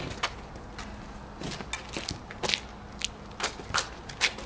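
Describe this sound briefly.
A tennis rally on an asphalt court.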